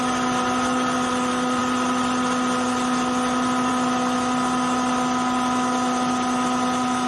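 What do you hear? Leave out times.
Hydraulic stump auger running with a steady whining hum.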